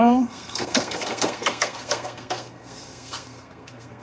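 A short hummed 'mm' rising in pitch, then about two seconds of quick, light clicks and taps, like small hard objects knocking together.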